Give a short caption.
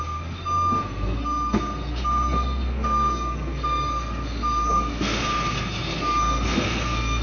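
Container truck's reversing alarm beeping steadily as one evenly repeated tone, over the low running of the truck's engine as it manoeuvres. A few short hissing bursts come through now and then.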